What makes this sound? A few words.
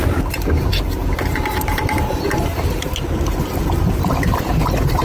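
dog drinking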